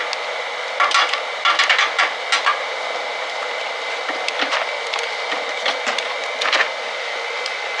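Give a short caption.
Clattering and knocking of items being handled around a plastic crate.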